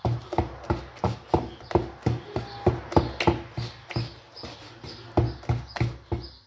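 Small metal whisk beating cake batter by hand in a bowl: a rhythmic clicking and tapping, about three strokes a second, as the wires knock against the bowl through the wet batter.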